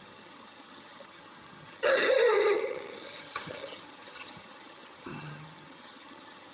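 A child's short, high-pitched vocal outburst about one and a half seconds in, falling in pitch as it fades. The rest is faint background hiss with a couple of small soft sounds.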